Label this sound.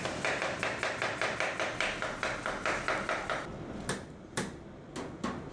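knife chopping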